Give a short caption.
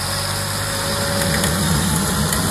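Off-road SUV engine running steadily while the vehicle is stuck in deep mud with a winch cable from its front bumper.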